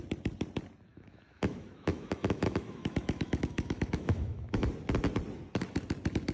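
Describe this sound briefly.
Aerial fireworks going off in a rapid barrage.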